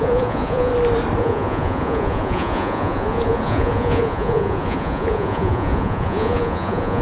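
A pigeon cooing: short, low, soft notes repeated in phrases, some falling away at the end.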